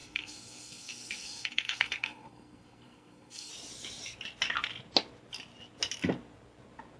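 Aerosol spray adhesive hissing in two sprays, the first during the opening couple of seconds and the second starting about halfway through. Sharp clicks and rattling knocks of handling come in between and after.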